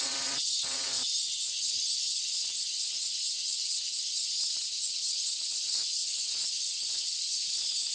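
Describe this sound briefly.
Mixed summer chorus of Japanese cicadas, black giant cicada, large brown cicada, Kaempfer cicada and Minmin cicada among them, buzzing and droning together in a steady, loud, high-pitched wall of sound with a fine rapid pulse.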